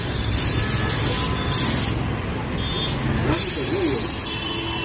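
Gravity-feed compressed-air spray gun spraying paint onto a plastic car bumper: a steady hiss that stops briefly twice in the middle, the longer break lasting about a second and a half.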